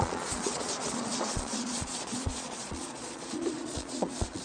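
A scrub pad rubbed back and forth over wet varnished wood, in even strokes about two or three a second, scouring off old varnish loosened by oven cleaner.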